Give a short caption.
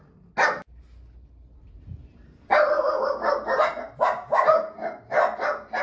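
Small dog barking: three sharp barks.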